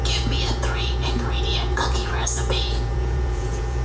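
A woman whispering a voice command to an Alexa smart display, over a steady low hum.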